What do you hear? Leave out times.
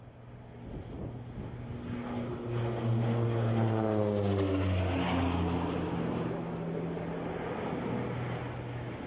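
Propeller-driven firefighting air tanker flying low overhead, its engine drone falling in pitch as it passes.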